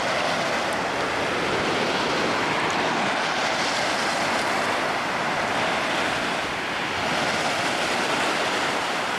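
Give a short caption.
Calm sea water lapping and washing around a camera held at water level, with wind on the microphone.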